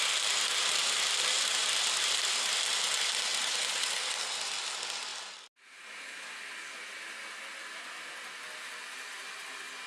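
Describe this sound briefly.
Model train running on the layout's track: a steady whirring rattle of the locomotive's motor and wheels on the rails.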